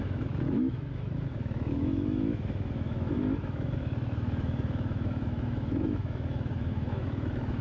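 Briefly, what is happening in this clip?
KTM 300 XC-W two-stroke dirt bike engine running at low speed, the throttle worked up and down constantly, with several quick revs that rise and fall.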